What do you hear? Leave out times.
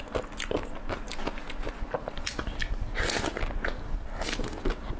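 Bites into a green mango dessert and chewing, with many wet mouth clicks and smacks throughout.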